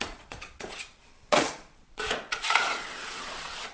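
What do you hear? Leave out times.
Steel drywall knife scraping quick-set joint compound off a wall corner in a quick series of short strokes.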